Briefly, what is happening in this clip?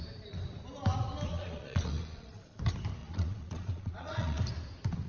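Basketball bouncing repeatedly on a hardwood gym floor during a full-court pickup game, with players' voices calling out between and over the bounces.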